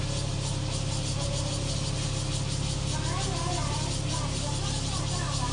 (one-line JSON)
{"title": "Taifeng Rd., Taimali Township - Small village", "date": "2014-09-05 10:47:00", "description": "Small village, Cicadas and traffic sound, The weather is very hot\nZoom H2n MS +XY", "latitude": "22.61", "longitude": "121.00", "altitude": "30", "timezone": "Asia/Taipei"}